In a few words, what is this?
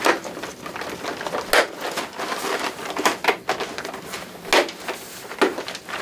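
respirator hood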